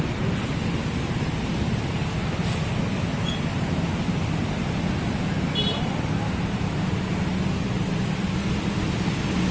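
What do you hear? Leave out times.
Steady rushing noise of water on a flooded road as cars and motorbikes drive through it, with a low engine hum underneath.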